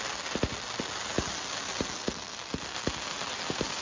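Fireworks shooting gold spark-trailed comets: a steady crackling hiss of burning sparks with sharp pops at irregular spacing, about two to three a second.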